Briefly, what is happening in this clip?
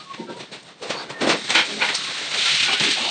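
Scattered light knocks and clicks from handling the cabinet panels and a tape measure.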